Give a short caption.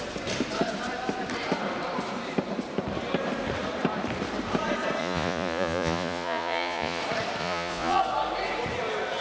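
A basketball being dribbled and bouncing on an indoor sport-court floor during a game.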